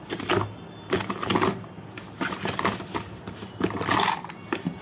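Cardboard headphone box being opened by hand: a run of irregular scrapes and rustles as the card packaging is worked and the headphones are slid out, the loudest about four seconds in.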